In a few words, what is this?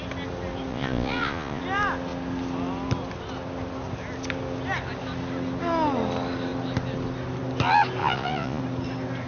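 children's voices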